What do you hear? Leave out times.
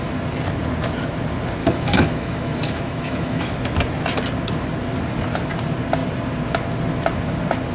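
Handling noise from taking apart a laptop's display assembly.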